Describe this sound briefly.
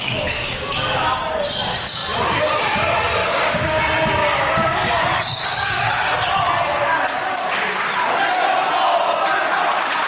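Echoing gym sound of a basketball game: voices of players and spectators talking and calling out, with a basketball bouncing on the hardwood floor.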